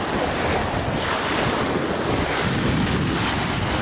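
Small waves washing up on a sandy shore, with wind buffeting the microphone in a steady low rumble.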